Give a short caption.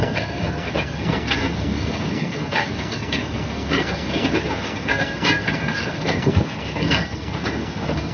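Cabin noise of a moving vintage LiAZ city bus: a steady low engine and road rumble, with the body and fittings rattling and clicking all through.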